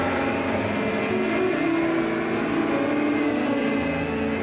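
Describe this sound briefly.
Hexacopter's electric motors and propellers whining in a hover, several tones wavering and stepping in pitch as the rotor speeds keep adjusting to hold attitude against the wind.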